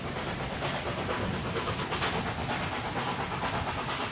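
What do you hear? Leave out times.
Steam train running on the line, a steady mix of steam hiss and exhaust with wheels clattering on the rails.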